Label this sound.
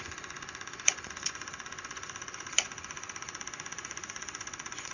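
film projector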